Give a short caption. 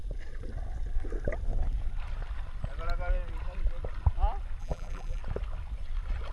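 A small wooden fishing boat's motor running.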